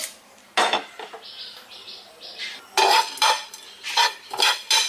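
Spatula scraping and clattering whole spices around a dry pan as they are dry-roasted. A couple of separate strokes near the start, then a quicker run of strokes, about three a second, in the last two seconds.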